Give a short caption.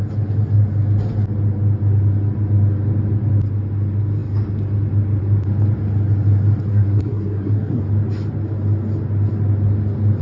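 Steady low mechanical hum that does not change, with fainter droning overtones above it.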